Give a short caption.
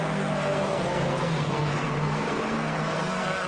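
Rallycross race cars driven hard through a bend one after another, their engines revving up and down in pitch over a continuous rush of tyre and road noise.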